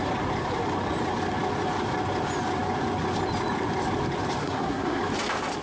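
A vessel's engine running steadily: a constant drone with a steady hum in it, and a few brief sharp clicks near the end.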